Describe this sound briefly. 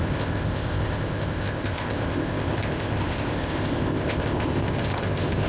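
Fiat Ducato-based motorhome driving at town speed, heard inside the cab: a steady low rumble of engine and road noise with some light rattling.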